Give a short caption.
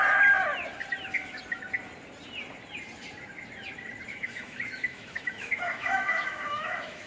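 A flock of peach-faced lovebirds chirping and chattering steadily.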